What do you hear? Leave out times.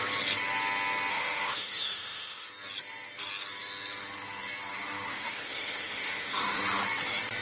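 Hollow-chisel mortising machine running, its motor giving a steady whine as the square chisel and auger bore a mortise into a wooden beam.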